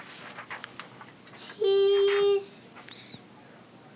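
A young boy's voice holding one steady note for just under a second, about halfway through, amid faint rustling and small knocks of movement.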